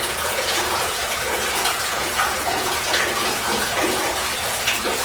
Hutnicza, Siemianowice Śląskie, Polen - sewer, water flow
former area of Huta Laura (Laurahütte), a huge steel and mining industry complex, which existed here for over 150y. Water flowing in sewer, in front of one of the remaining abandoned buildings.
(Sony PCM D50, DPA4060)